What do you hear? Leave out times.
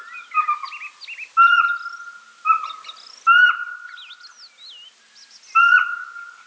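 Pygmy owl singing.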